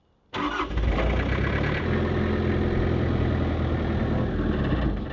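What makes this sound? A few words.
truck engine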